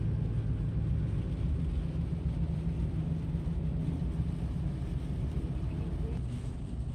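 Steady road noise inside a moving car's cabin: tyres running on a wet highway over a low, steady engine hum.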